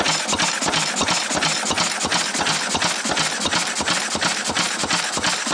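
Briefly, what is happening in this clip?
Lister B single-cylinder stationary engine running with an even, rapid beat.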